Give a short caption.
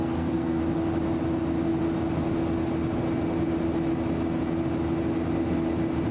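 Steady cabin noise inside a Boeing 737-800 in flight: the drone of its CFM56 engines and the airflow, with a steady low hum of two pitches running through it.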